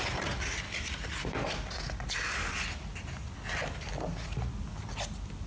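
Pages of a hardcover picture book being turned and handled: a series of short papery swishes and rustles, with a few soft knocks of hands on the book.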